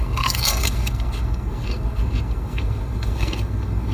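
A bite into a crunchy battered fried shrimp in the first second, then quieter chewing with faint scattered crunches, over a steady low hum from the running car.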